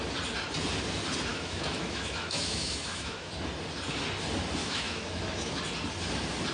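Booklet-making line (TB flex S 204 automatic booklet maker feeding a palamides gamma502pro delivery) running steadily, processing stitched A5 brochures. Continuous machine clatter with short bursts of hiss, the loudest about two and a half seconds in.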